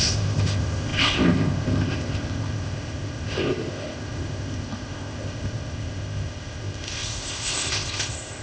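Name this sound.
rumble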